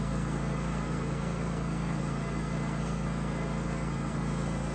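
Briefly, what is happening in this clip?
Wood-Mizer LT15 band sawmill running steadily as it saws through a log, its motor holding an even pitch.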